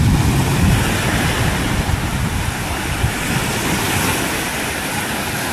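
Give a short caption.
Small waves breaking and washing up a sandy beach: a steady wash of surf.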